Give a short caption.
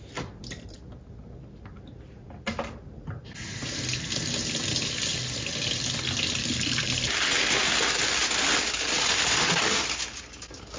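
Kitchen handling sounds: a metal fork clinking against a plastic food container in a run of sharp clicks.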